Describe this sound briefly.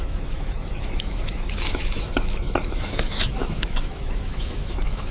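Classroom background noise: scattered small clicks and knocks over a steady low hum.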